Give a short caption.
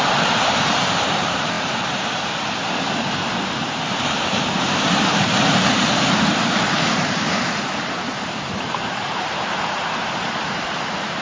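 Sea surf washing in over a boulder shore.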